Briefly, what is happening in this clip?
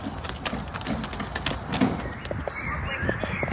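Hens pecking at chopped greens in a plastic tray: many quick, faint, irregular taps and clicks of beaks striking the tray.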